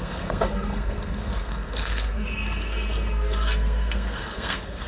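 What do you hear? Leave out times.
Handling noises: a few sharp clicks and knocks as things are set down and picked up.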